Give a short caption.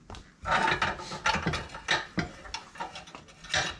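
Hand ratchet wrench clicking in short irregular runs with pauses between, as the bolts of an exhaust muffler bracket are turned.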